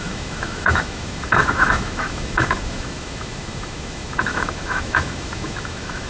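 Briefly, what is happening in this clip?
Soft scuffs and sharp clicks of leather-gloved hands gripping and sliding on climbing rope and prusik cords, close to a helmet-mounted microphone.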